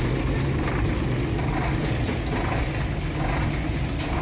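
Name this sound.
truck engine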